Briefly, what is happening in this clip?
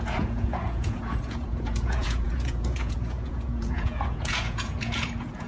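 A St. Bernard walking on a leash over concrete, with many short scuffs and clicks from its steps and its prong collar.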